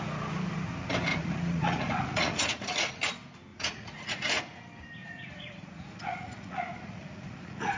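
A dog barking several times, short separate barks, over a low steady hum that fades out about one and a half seconds in.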